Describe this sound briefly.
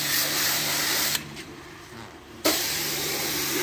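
High-pressure jet-wash spray in a loud, steady hiss over a low hum.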